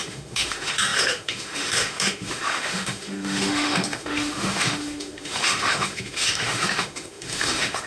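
Raw chicken pieces squelching and slapping wetly as they are kneaded by hand with turmeric and masala paste in a metal pot, with pieces knocking against the pot, in irregular bursts.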